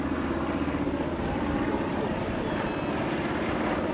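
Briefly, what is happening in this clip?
Consolidated PBY Catalina flying boat in flight overhead, its twin radial piston engines and propellers giving a steady drone.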